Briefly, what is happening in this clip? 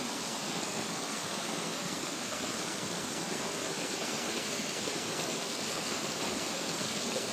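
Steady rain falling on a shallow stream and the leafy undergrowth around it: an even, unbroken hiss of drops on water and leaves.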